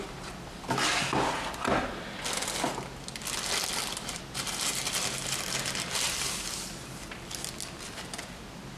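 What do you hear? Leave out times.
Crinkling plastic wrapping and rustling cardboard packaging handled during unboxing, with a few sharp taps.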